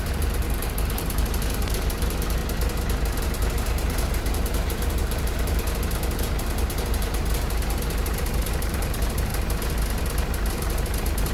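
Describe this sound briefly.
PAZ 320414 city bus heard from inside the front of the cabin.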